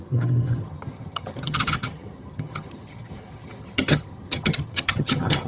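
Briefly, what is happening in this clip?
Irregular sharp plastic-and-metal clicks of a 25 mm snap-off cutter knife with an aluminium body, as its blade and slider are worked in and out of the handle, with two brief scrapes of the blade sliding.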